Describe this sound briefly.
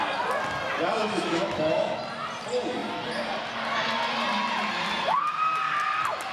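A basketball bouncing on a hardwood gym floor as players dribble it, with the many voices of a crowd talking and calling out throughout.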